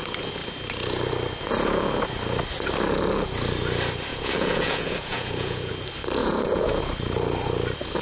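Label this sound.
cat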